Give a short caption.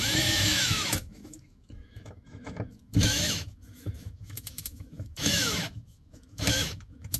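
Small cordless electric screwdriver driving screws through a rubber floor mat into the car's rear panel, in about seven short runs. In each run the motor whirs up and slows down again.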